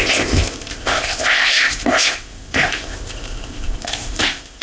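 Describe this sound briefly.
Metal spoon stirring chopped hard-boiled eggs with mayonnaise and mustard in a mixing bowl.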